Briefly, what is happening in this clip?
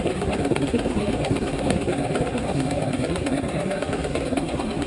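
110 hp Case steam traction engine running hard on a brake, its exhaust beating out of the stack in a rapid, steady stream of loud chuffs.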